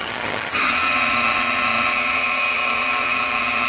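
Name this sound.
arena horn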